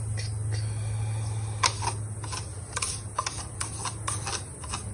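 Wooden craft stick clicking and scraping against the rim and inside of a thin plastic cup as paint is scraped out of it, a string of small irregular ticks, over a steady low hum.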